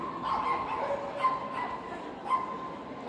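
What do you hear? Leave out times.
A small dog whining and yipping in a string of short, high cries, one after another at uneven intervals, over the murmur of a large hall.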